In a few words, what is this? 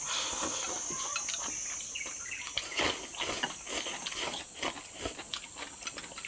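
insects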